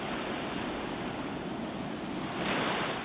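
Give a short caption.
Ocean surf: a continuous rush of churning, foaming seawater.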